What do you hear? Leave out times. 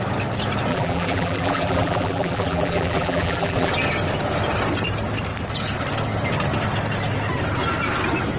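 Tracked armoured vehicles driving over rocky ground, with a steady engine hum under the rumble and clatter of their tracks.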